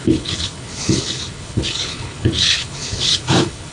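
Plastic squeegee scraping paste across a stencil on wood in a series of short, faint strokes, about two a second, each with a soft knock as it lands.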